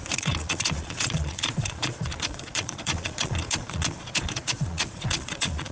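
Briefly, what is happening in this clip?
Ratcheting driver with a Torx T15 bit clicking as a long screw is backed out by hand.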